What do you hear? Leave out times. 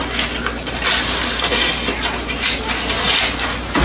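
Handling noises from a small cardboard box being turned over in the hands: scattered light taps and scrapes.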